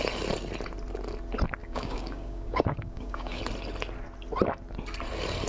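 Close-up jelly eating: wet squishing and slurping as soft jello is sucked and bitten at the lips, with several sharp squelchy clicks.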